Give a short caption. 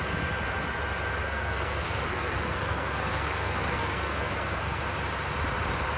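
Caterpillar D7H bulldozer's diesel engine running steadily as a low rumble.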